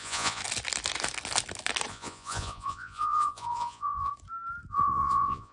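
Foil booster-pack wrapper crinkling and tearing as it is pulled open, then a person whistling a short tune of about six notes that stops about five and a half seconds in.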